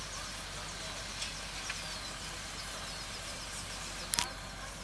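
Fire engine's diesel engine running steadily, a low drone, with one sharp crack about four seconds in.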